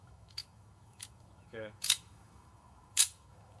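Sharp metallic clicks from a 7.62×25 Yugoslav Tokarev pistol being handled and readied to fire: a few light ticks, then two loud clicks about a second apart.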